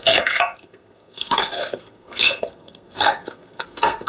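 Carrot-eating ASMR track played through an SKT NUGU Candle smart speaker: crisp crunches of carrot being bitten and chewed, about once a second.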